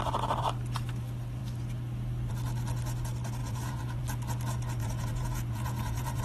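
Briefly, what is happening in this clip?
Wooden toothpick scratching and ticking lightly on a chrome metal lens-mount ring as super glue is spread on it.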